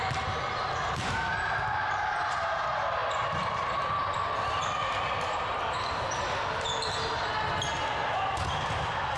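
Indoor volleyball game in an echoing gym: many sharp ball strikes and thuds at irregular intervals, with players' voices in the background.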